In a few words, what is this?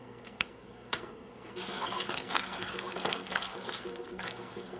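water splashing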